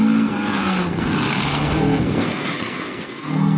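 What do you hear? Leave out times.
Air-cooled flat-four engines of Volkswagen Beetle rally cars revving hard past at full throttle, the pitch climbing and dropping again and again as they change gear and lift for corners. The sound cuts abruptly several times from one car pass to the next.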